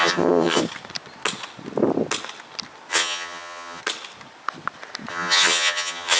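Airsoft guns firing single shots: about seven sharp snaps, unevenly spaced roughly a second apart. Between the first shots there is some short, softer rustling.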